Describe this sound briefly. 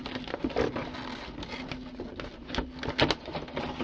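Crinkling and rustling of clear plastic packaging, with irregular sharp crackles and clicks, as a boxed cloth doll is unpacked by hand. A low hum comes and goes underneath.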